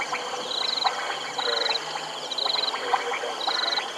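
Frog chorus at a waterhole: a short buzzing trill repeating about once a second over a dense background of quick chirps and clicks.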